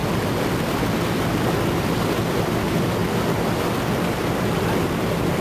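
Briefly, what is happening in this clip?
Steady drone of a motor cruiser under way, with wind on the microphone.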